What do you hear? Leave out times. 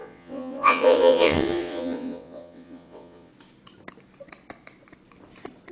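Girls laughing and giggling.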